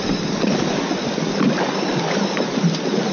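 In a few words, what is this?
fishing reel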